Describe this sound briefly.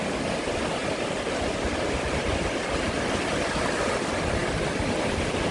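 Ocean surf washing onto a beach in a continuous rush of waves.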